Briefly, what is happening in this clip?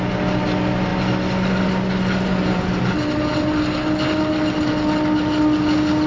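New Holland FR 8900 self-propelled forage harvester chopping maize and blowing it into a trailer, alongside an MB-trac tractor running. The engines give a steady, heavy drone, and its pitch and loudness jump abruptly a few times.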